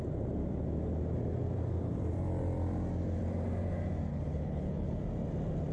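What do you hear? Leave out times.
A loud, steady low rumble with a wavering engine-like hum.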